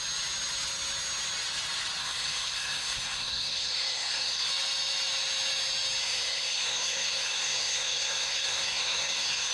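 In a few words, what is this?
angle grinder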